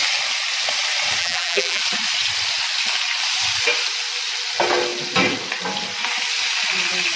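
Liver pieces sizzling in hot oil in a pan, a steady hiss, just after being put into the oil. A few knocks and scrapes against the pan about five seconds in.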